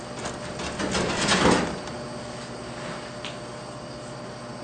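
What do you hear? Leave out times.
Frigidaire FHWC253WB2 air conditioner's metal chassis being pushed by hand into its sheet-metal wall sleeve, with scraping slides and scattered clunks.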